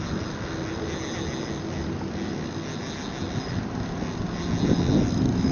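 Steady outdoor background noise with a faint low hum, swelling slightly over the last second or so.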